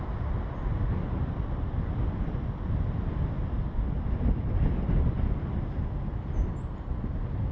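Wind buffeting the microphone of a camera on a moving vehicle, heard as a heavy, steady low rumble mixed with road noise, with no clear engine note.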